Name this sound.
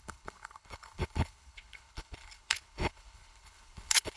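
rifle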